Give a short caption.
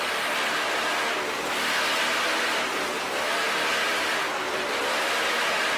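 Motorcycle and kart engines running hard as they circle the vertical wooden wall of a Wall of Death drum, the engine note swelling and dipping continuously.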